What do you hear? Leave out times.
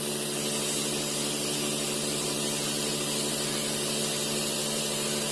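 Gas-heated cotton candy machine running: a steady motor hum from the spinning head with an even hiss over it.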